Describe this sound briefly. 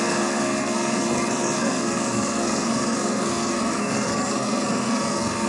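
Compound-wound DC motor and its coupled dynamometer running steadily under load, a constant machine hum with several steady tones. Its pitch sags slightly as more load is applied and the speed falls below 1500 RPM.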